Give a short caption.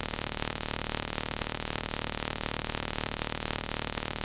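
Steady, even hiss of static or white noise, strongest in the highs and unchanging, with no other sound in it.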